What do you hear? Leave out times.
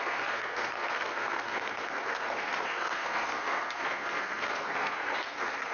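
Audience applauding.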